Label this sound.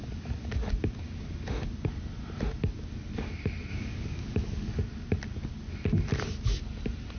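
tablet screen taps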